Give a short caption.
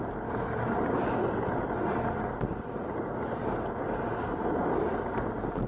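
Wind rushing over the microphone while riding a bicycle along a cracked asphalt road.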